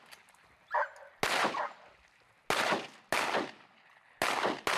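Shotguns firing at ducks: five sharp shots at uneven intervals, each followed by a short echo that dies away. A brief call sounds about a second in.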